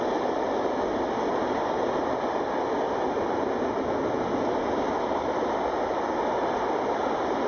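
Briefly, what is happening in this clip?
Electric train passing close by at speed.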